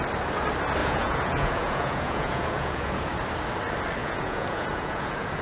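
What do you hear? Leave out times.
Steady city street traffic noise, an even low rumble with a few faint clicks.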